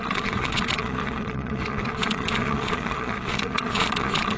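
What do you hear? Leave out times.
Vehicle engine and road noise, loud and steady, with a rough, fluttering texture.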